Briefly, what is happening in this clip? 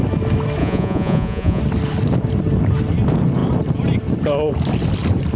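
Wind buffeting the phone's microphone: a loud, steady rumble over open floodwater.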